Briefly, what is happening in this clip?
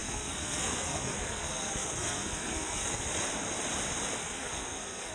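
Whitewater rapids rushing loudly around a kayak.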